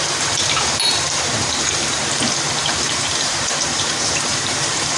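Onions and raw chicken mince sizzling in oil in a wok: a steady hiss with scattered small crackles. A single light metallic clink about a second in.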